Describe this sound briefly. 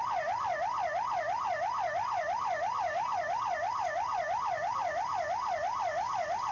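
Police siren wailing in a fast warble.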